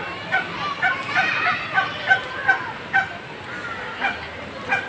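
A bird giving short, repeated calls, about two to three a second, with a brief pause about three and a half seconds in.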